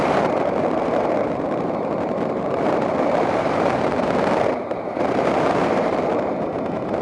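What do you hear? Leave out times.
Steady rush of airflow over the camera microphone in paraglider flight.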